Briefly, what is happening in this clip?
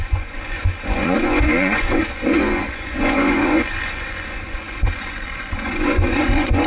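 Small-bore two-stroke enduro motorcycle ridden hard on a rough trail, its revs rising and falling again and again, with short thumps from the bike hitting bumps.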